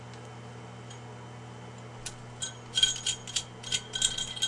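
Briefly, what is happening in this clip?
Small metal coax connectors and a compact metal diplexer clicking and clinking as they are handled and screwed together, in scattered light taps over a steady low hum.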